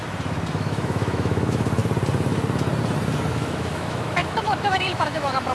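A motor vehicle's engine running close by with a rapid, even pulse. It grows louder and then fades, as if passing. Speech resumes near the end.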